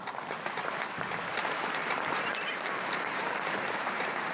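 Large audience applauding, many hands clapping at once: it breaks out suddenly, swells for a couple of seconds, then slowly dies down near the end.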